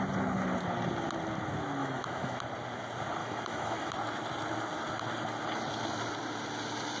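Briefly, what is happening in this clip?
2005 Sea-Doo RXT jet ski's supercharged three-cylinder four-stroke engine running at speed, a steady drone with water noise that grows louder as the craft comes closer.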